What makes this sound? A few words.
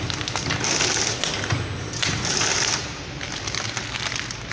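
plastic bag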